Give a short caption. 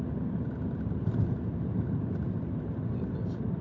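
Steady road and engine noise heard from inside a moving car's cabin.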